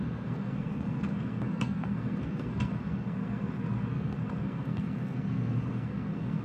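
Steady low background hum with a few faint scattered clicks.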